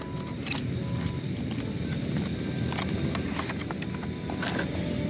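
Cardboard box and plastic blister tray being opened by hand: a few sharp clicks and crinkles of packaging over a steady low background rumble.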